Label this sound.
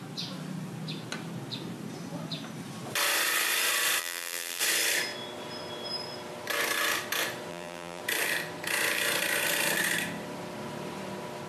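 sander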